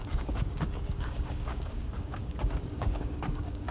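Irregular light clicks and scuffs, a few each second, over a low rumble: footsteps on the ground during a walk with dogs.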